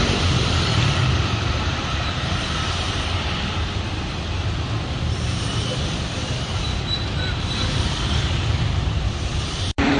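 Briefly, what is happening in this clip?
Yellow Line monorail train passing overhead on its elevated guideway above steady road traffic.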